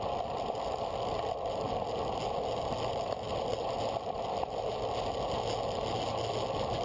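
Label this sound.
wind noise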